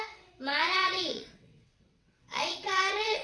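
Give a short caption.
A boy's voice reading a newspaper aloud in Telugu, in short phrases separated by brief pauses.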